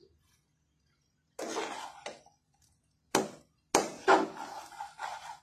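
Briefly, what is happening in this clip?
A spatula scraping and clinking against a metal pan as fried rice is stirred and tossed.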